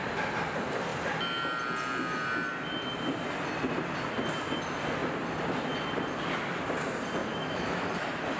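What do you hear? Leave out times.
Assembly-plant floor noise: a steady mechanical din of machinery and moving body carriers, with scattered clanks and clicks.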